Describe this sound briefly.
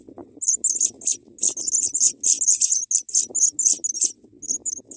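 African pipit nestlings begging: rapid runs of thin, very high-pitched calls in irregular bursts, over soft rustling in the grass nest.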